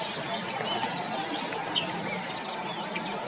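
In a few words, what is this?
nightingale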